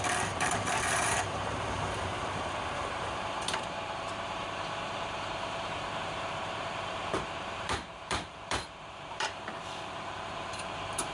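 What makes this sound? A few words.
wood lathe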